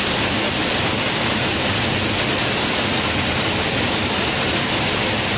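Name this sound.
waterfall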